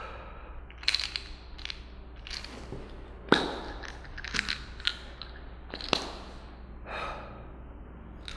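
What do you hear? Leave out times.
Crinkling and crackling of a piece of red plastic wrap being squeezed and worked in a hand, in irregular crackles with a few sharper cracks.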